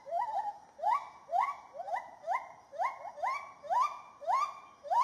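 Lar gibbon singing: a long, regular series of hoots, about two a second, each rising quickly in pitch and then held.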